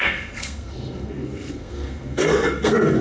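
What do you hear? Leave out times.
Carom billiard shot.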